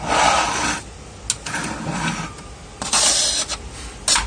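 Plastic toy ambulance being handled and shifted on a table: three short scraping, rustling sounds with sharp plastic clicks, the loudest click near the end.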